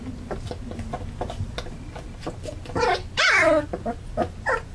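Labrador puppies nearly three weeks old whimpering: a short cry about three seconds in, then a loud, drawn-out whine falling in pitch, and a few short yelps near the end.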